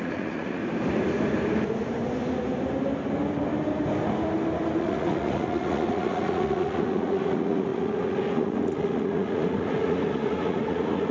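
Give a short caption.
Metro train running, its motors whining over the rumble of the wheels. The whine sinks slowly in pitch.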